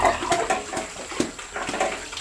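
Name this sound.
pig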